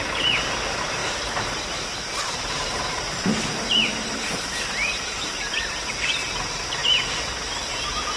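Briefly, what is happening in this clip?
Outdoor ambience: a steady high-pitched insect drone with many short bird chirps and calls scattered throughout.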